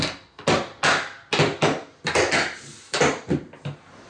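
Large Pelican 1620 hard plastic case being handled: a quick, uneven series of about eight sharp plastic knocks and clacks as its lid and latches are worked and the case is tipped onto its wheels.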